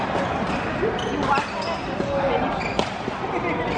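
Badminton rally: sharp clicks of rackets striking a shuttlecock, with sneakers squeaking on the court mat as players move.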